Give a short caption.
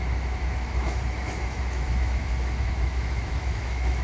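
A train running at a station platform.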